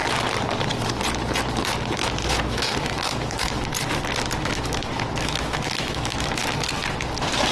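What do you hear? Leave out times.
Food-prep handling sounds.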